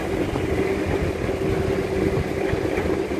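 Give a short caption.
Sumitomo SH210 hydraulic excavator's diesel engine running steadily under load as it digs and loads a dump truck.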